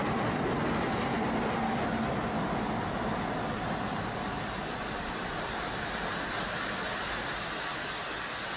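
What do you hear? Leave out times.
Tokaido Shinkansen train running through a snow-covered station: a steady rushing noise from the passing train, with a hiss from the snow it blows up.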